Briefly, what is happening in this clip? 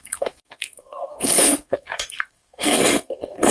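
Chewing and biting of spicy tteokbokki, the chewy rice cakes and bunmoja, in a steady irregular run of mouth and food sounds.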